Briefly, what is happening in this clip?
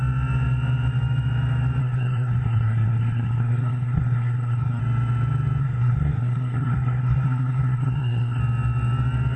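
Quadcopter's electric motors and propellers buzzing steadily, heard from the camera mounted on the craft: a loud low hum with a higher whine on top whose pitch wavers slightly.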